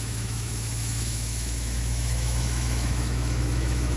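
Small electric pressure washer running steadily, its motor humming under the hiss of a fine water spray being played over a horse's wet coat.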